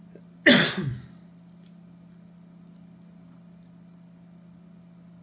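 A man coughs once, loudly and abruptly, about half a second in, the sound falling in pitch as it dies away over half a second. He has a really bad cold.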